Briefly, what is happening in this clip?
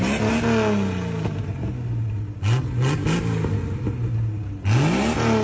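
Lifted Jeep Cherokee XJ's engine revved repeatedly while standing still.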